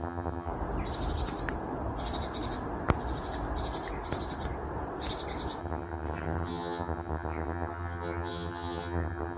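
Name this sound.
bird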